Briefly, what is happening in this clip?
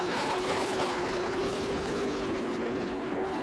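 Several Super Stock race cars running at speed together on a paved oval, their engines' tones layered over one another.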